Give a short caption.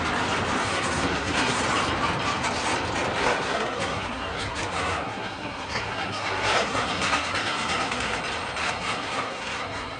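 Double-stack intermodal well cars rolling slowly past, with steel wheels clacking over the rails and crossing and occasional sharp clanks.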